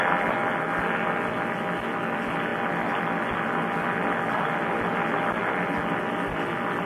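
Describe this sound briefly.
Paramotor trike engine droning steadily in flight, heard through a Bluetooth helmet-headset microphone, so it comes across as a muffled, thin hum with no high end.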